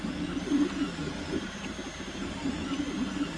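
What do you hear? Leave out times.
Stepper motors of an Anycubic FDM 3D printer moving the print head and bed while printing the first layer.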